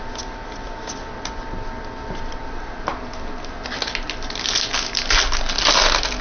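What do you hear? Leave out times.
Baseball trading cards flicked through in the hand, with light ticks.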